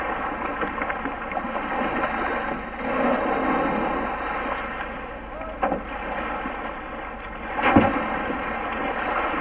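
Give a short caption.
Motorboat engine running steadily while towing a water skier.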